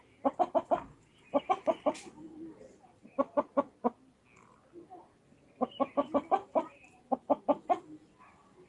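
Chicken clucking in quick, sharp runs of four to six clucks, six runs in all, with short pauses between. It is the rapid clucking chickens give in alarm, here at a rat close by.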